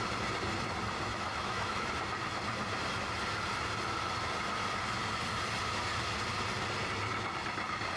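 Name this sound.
freight train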